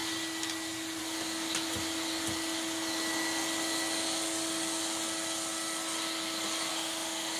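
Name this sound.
vacuum cleaner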